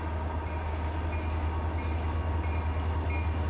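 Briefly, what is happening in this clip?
EMD SD40-2 diesel locomotive.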